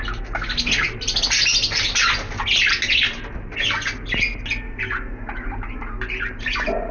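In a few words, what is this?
budgie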